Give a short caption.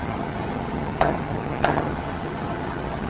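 A pen writing on an interactive smart-board screen: rubbing strokes with a few light taps as the letters go down, over a steady hiss.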